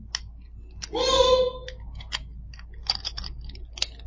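Light clicks and taps of plastic on plastic as a small circuit board is pushed and worked into a 3D-printed plastic enclosure by hand. There is one click early and a quick run of clicks in the second half, with no single firm snap.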